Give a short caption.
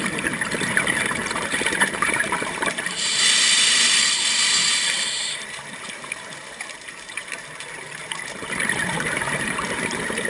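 Scuba regulator breathing, heard from underwater.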